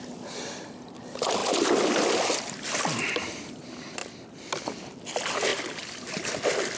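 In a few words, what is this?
fish splashing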